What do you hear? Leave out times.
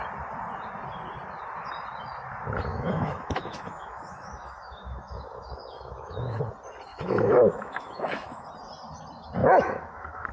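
Dobermann barking.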